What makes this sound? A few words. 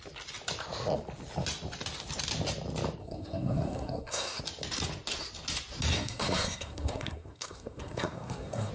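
dog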